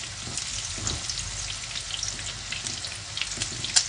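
Gram-flour-battered lamb chops shallow-frying in hot oil in a frying pan, a steady sizzle with small crackles as the batter crisps. A sharp click near the end comes from the metal tongs turning the chops in the pan.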